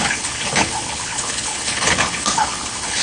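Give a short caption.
Thick pepita-based egusi soup sizzling and bubbling as it simmers in a stainless steel pot, with a spatula scraping through it and scattered clicks and knocks against the pot as it is stirred.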